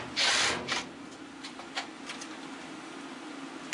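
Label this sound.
cordless drill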